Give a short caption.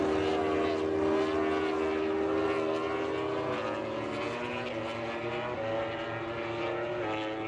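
Yamaha YZR-M1 MotoGP race bikes' crossplane inline-four engines revving up and down at close range, their pitch rising and falling with the throttle.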